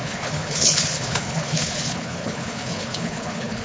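Food sizzling in a hot pan, with a louder hiss of sizzling about a second in that lasts about a second, over a steady low rumble.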